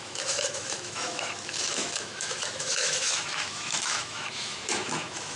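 Crumpled paper packing rustling and crackling as it is shaken out of a clear plastic blender bottle, with irregular light plastic knocks from handling the bottle.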